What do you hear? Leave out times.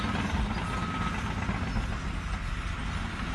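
A machine's engine running steadily.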